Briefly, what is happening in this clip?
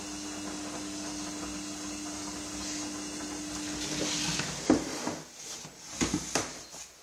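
Gorenje front-loading washing machine on a 95 °C wash: the drum motor hums steadily while the wet, foamy laundry tumbles.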